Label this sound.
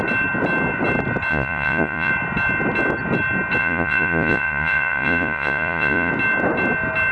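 crossing bell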